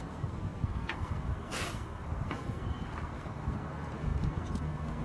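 Steady low outdoor rumble with wind on the microphone, broken by a light knock about a second in and a short scrape near two seconds as a metal telescoping beehive cover is handled.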